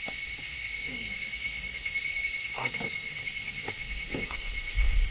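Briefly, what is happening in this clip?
A chorus of cicadas shrilling steadily and loudly.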